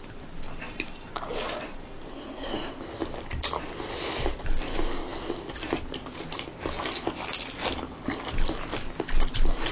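Close-miked eating sounds: a person biting and chewing a boiled egg, with many short wet mouth clicks and smacks, and fingers scooping food in a bowl.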